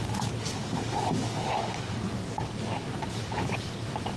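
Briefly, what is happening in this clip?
Miniature model huts being handled and set down: scattered light taps, clicks and knocks.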